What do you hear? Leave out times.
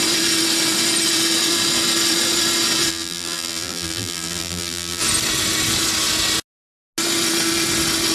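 Electric drive motor and gearbox of a ride-on toy Mercedes whining steadily at an even pitch as the little car rolls along, with a few dull thumps.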